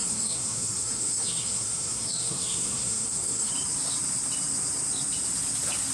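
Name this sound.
dog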